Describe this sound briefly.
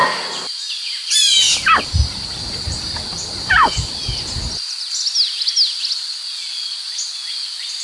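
Wild grassland ambience: a steady high insect buzz.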